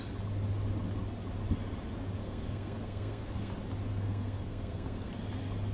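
Steady low hum under faint room noise, with one small tick a little under two seconds in.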